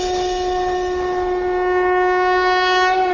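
A conch shell (shankha) blown in one long, steady note that starts at once, holds for about three and a half seconds, then dips slightly in pitch and fades near the end, as is traditionally sounded to open a devotional class.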